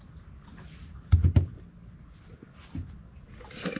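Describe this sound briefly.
Hand food-prep handling on a boat's fiberglass hatch: a knife spreading cream cheese on a bagel with light scrapes and taps.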